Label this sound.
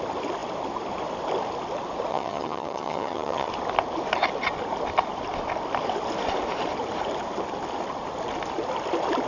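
stream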